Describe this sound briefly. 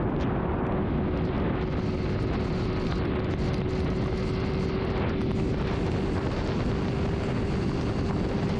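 Superbike cruising at highway speed in heavy rain, recorded on a bike-mounted action camera: loud, steady wind rush over the microphone with the engine's even drone underneath.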